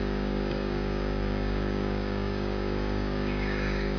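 Steady electrical mains hum with a faint buzz from the sound system, in a pause between words.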